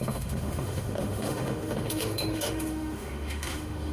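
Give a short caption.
Scattered small metallic clicks and clinks as a screwdriver works the Phillips screws out of a thermal wire stripper and its metal parts are handled.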